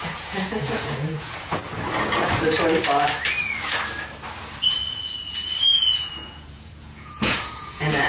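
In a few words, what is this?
finch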